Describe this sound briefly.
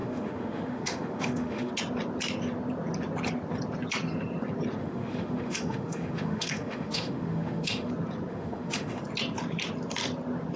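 A man chewing food close to the microphone, with frequent short wet mouth clicks and lip smacks, over a low steady hum.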